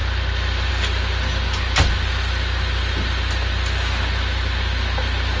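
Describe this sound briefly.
Steady low hum under scattered sharp clicks and knocks of parts being handled at a repair bench.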